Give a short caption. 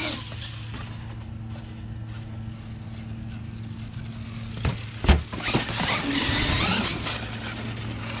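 Losi LMT Gravedigger RC monster truck's brushless electric motor and drivetrain whining, rising and falling in pitch as the truck speeds up and slows again and again on concrete.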